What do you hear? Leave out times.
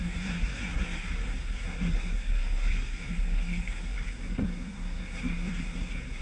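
Steady wind buffeting the microphone over the rushing hiss of a sailboat's wake and water along the hull under sail.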